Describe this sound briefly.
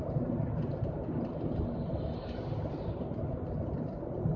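Steady road and engine noise heard inside a moving Ford Fiesta ST's cabin.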